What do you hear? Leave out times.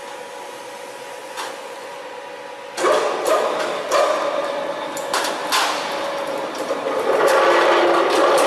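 Steady electric hum of a sheet-metal seam-locking machine.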